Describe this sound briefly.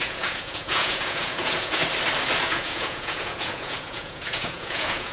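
Small clicks and rustling from hands handling a racing drone's frame, flight-controller stack and wires on a silicone work mat.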